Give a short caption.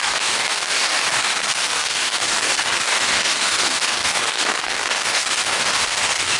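Steady rain from a rainstorm falling on a flooded garden, drops splashing into standing water and on leaves.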